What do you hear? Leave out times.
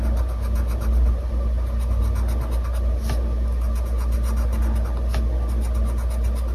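Colored pencil scratching on paper in quick, repeated short strokes as leaves are colored in, faint over a low steady room hum.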